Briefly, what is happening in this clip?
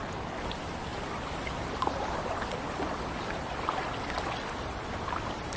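Steady rush of moving water with small scattered splashes and drips.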